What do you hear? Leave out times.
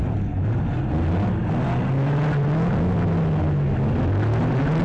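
Engines of several battered junk-rally race cars revving and idling together, loud, their pitch climbing and dropping again and again.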